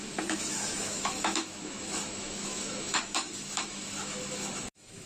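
Wooden spatula stirring crumbled khoya and paneer in a nonstick frying pan over a faint sizzle, with several sharp taps and scrapes of the spatula on the pan. The sound stops abruptly near the end.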